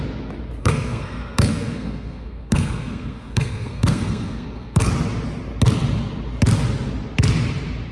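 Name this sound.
basketball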